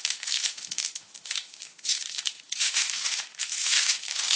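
Foil-lined trading-card booster pack wrapper being torn open and crinkled by hand, a run of crackly rustles that gets loudest near the end.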